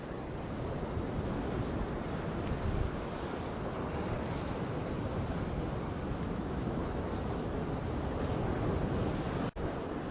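Ocean surf breaking against a rock shelf below, a steady wash of noise, with wind buffeting the microphone. The sound cuts out for an instant near the end.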